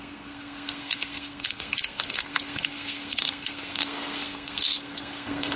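Bare feet walking across old hardwood floorboards: a run of about a dozen irregular sharp clicks and ticks over four seconds, over a steady low hum.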